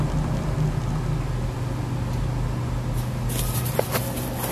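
Steady low mechanical hum, with a few short rustles and clicks near the end and one sharp click about four seconds in.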